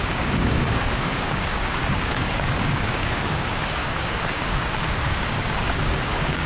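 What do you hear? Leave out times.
Steady rain with thunder.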